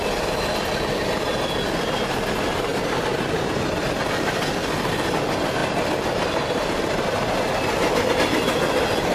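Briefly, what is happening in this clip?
Freight cars rolling past at close range: a steady roar of steel wheels on rail, with a clickety-clack of wheels over the rail joints.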